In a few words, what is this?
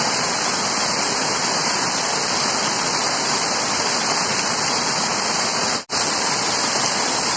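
background noise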